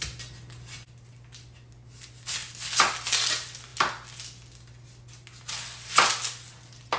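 Kitchen knife cutting and peeling the dry, papery skin off a yellow onion on a plastic cutting board: crisp crackling and rustling in several short bursts.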